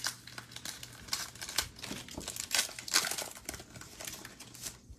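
Foil wrappers of Panini Mosaic trading-card packs crinkling and crackling irregularly as they are handled and torn open by hand, thinning out near the end.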